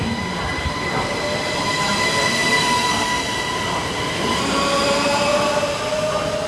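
Siemens Desiro ML (NMBS MS08) electric multiple unit pulling out of the station. It gives a steady high electric whine, and from about halfway through a lower tone rises slowly in pitch as the unit accelerates.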